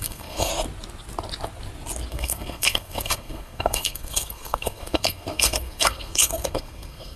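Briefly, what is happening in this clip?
Close-miked chewing of a rice meal eaten by hand: crisp crunches and wet mouth clicks.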